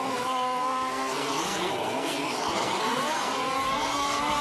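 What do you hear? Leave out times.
Several 1:5-scale RC off-road trucks racing together, their small two-stroke petrol engines revving, with many overlapping engine pitches constantly climbing and dropping.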